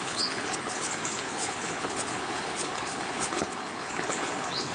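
Light rain pattering, heard as a steady hiss with many scattered drop ticks and one sharper tick about three and a half seconds in. A bird gives a few brief high chirps.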